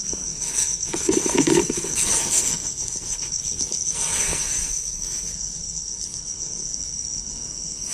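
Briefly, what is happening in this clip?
Steady high-pitched trilling of an insect chorus, crickets, running unbroken. Scattered short clicks and rustles of fishing tackle being handled.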